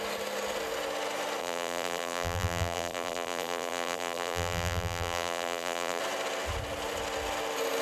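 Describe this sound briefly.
Vertical milling machine running with a face mill taking a light 50-thousandths decking cut across the top of a steel vise jaw.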